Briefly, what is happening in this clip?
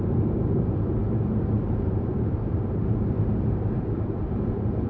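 Steady car engine and tyre noise of driving at motorway speed.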